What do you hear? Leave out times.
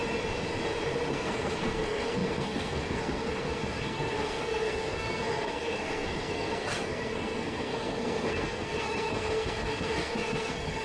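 Railroad tank cars rolling past at speed, their steel wheels clicking over the rail joints with a steady rumble and a steady ringing tone on top.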